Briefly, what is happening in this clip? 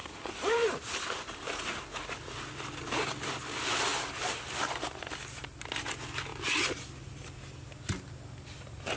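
A nylon backpack being opened and unpacked by hand: fabric rustling, with irregular clicks and scrapes of buckles and gear being pulled out.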